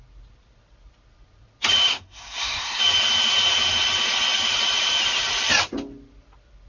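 A high-speed rotary cutter motor on the lathe's tool post comes on with a short burst about one and a half seconds in. It then starts again and rises to a steady high whine for about three seconds before cutting off. It is milling the thread of a 3D-printed plastic worm.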